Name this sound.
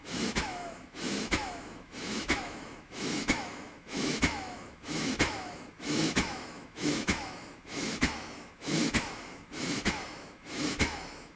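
breathing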